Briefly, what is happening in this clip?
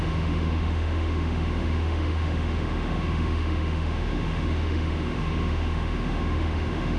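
Piper Twin Comanche's two four-cylinder Lycoming engines and propellers running steadily at approach power, heard as a constant low drone inside the cockpit.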